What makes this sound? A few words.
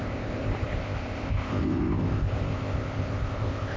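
machine hum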